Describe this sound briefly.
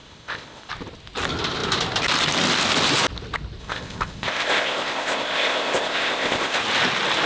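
Rain falling on a woven plastic tarp as an even hiss.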